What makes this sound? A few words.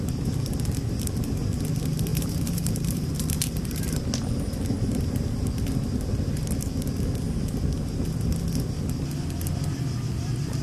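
wood fire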